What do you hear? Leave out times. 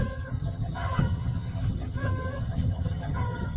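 Chickens clucking.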